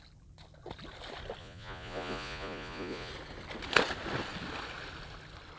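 Water sloshing and gurgling around a canoe, swelling for a few seconds and fading near the end, with one sharp knock about four seconds in.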